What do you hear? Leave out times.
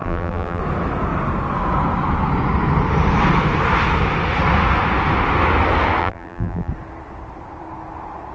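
Jet engines of an Airbus A320-family airliner landing, growing louder through touchdown and rollout.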